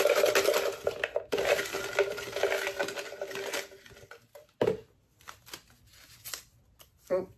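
A clear jar of folded paper prompt slips being shaken, rattling densely for about four seconds with a brief break, then quiet paper crinkling and small clicks as one slip is picked out and unfolded.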